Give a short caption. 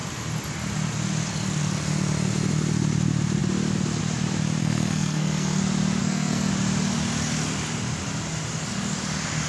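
Road traffic of cars and motorcycles passing, engines running, with one vehicle's engine note gliding past.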